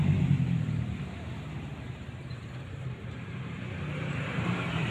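A small pickup truck's engine passing close by, its hum fading over about the first second as it pulls away over the rough, broken road. Traffic noise from approaching motorcycles and tyres rises again near the end.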